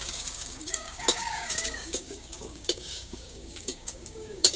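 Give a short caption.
Metal spatula scraping and clinking against an iron kadai as small fish fry with a sizzling hiss.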